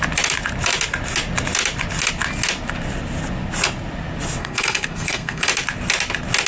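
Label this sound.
printer ribbon spindle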